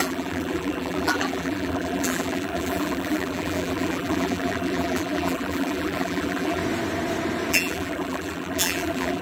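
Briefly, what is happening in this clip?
Steel spoon stirring chili chicken sauce in a steel kadai as the sauce is thickened with cornflour slurry, over a steady sizzle.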